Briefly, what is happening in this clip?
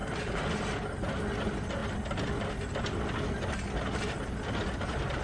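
Shay geared steam locomotive SL-31 running, heard right at its truck: the exposed bevel gears meshing and the wheels rolling on the rails, a steady, dense mechanical clatter of rapid ticks.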